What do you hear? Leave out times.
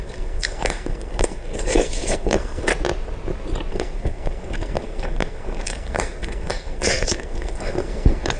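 Close-miked mouth sounds of chewing jelly candy: many short wet clicks and crunches.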